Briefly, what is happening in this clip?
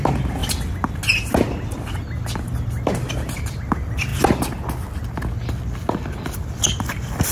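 Tennis rally on a hard court.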